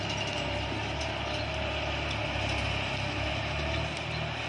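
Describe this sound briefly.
Farm tractor's diesel engine running steadily as it pulls a disc plough across loose soil.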